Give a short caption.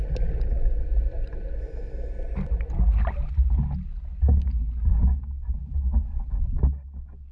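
Underwater sound around divers cutting a fishing net: a steady low rumble of water and exhaled bubbles, broken by scattered sharp clicks and knocks.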